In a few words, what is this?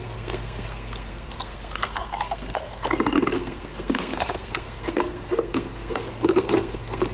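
ice chewing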